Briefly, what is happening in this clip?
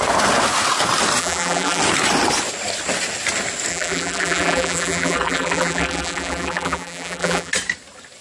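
Bundle of green bamboo poles dragged over stones and gravel, a long rough scraping rattle.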